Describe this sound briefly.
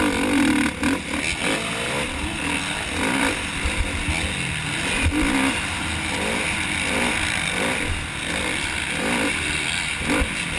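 KTM motocross bike engine under hard riding, revving up and down again and again as the throttle opens and closes through turns and jumps, heard close up from a helmet-mounted camera.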